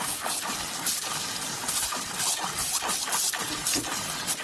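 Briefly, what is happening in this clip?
A garden hose jet spraying into a plastic kiddie pool: a steady hiss with irregular splashes as a Jack Russell terrier snaps and bites at the stream.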